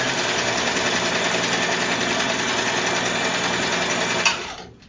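Electric household sewing machine running steadily at speed, stitching fabric; near the end it stops with a click and winds down.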